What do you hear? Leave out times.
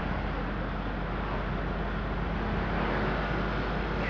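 Steady car driving noise in city traffic: engine and tyre rumble with a constant low hum, and the surrounding traffic mixed in.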